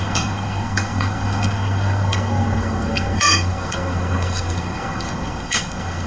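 Cutlery clinking against a plate during eating: a few sharp clicks, the loudest about three seconds in, among smaller taps, over a low steady hum.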